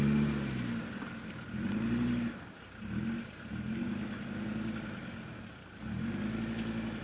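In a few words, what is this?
engine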